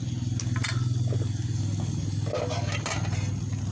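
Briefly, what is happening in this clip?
A steel spoon stirring curry in an aluminium karahi, scraping and clinking against the pot over a steady sizzle and a low rumble.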